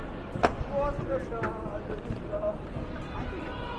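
Busy pedestrian street ambience: passersby talking and footsteps over a steady low city hum, with a sharp knock about half a second in and a fainter one a second later.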